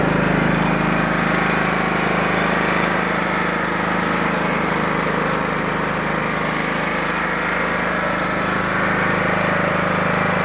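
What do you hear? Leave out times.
The John Deere LT155's 15 hp Kohler Command single-cylinder engine running steadily at wide-open throttle.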